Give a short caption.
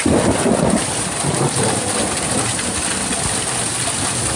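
Steady rain during a thunderstorm.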